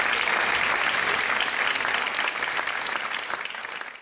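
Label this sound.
audience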